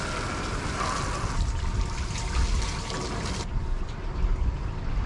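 Water spraying while a fish is being cleaned, a steady hiss that cuts off abruptly about three and a half seconds in, over a low rumble of wind on the microphone.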